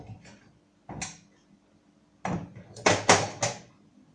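Kitchen clatter as a saucepan is fetched: cupboard or drawer and cookware knocking. One short knock comes about a second in, then a run of several clatters from about two and a half seconds to nearly four.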